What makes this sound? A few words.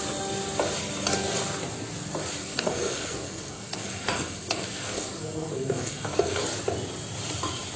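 frying vegetables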